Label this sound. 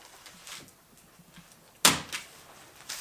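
electric stapler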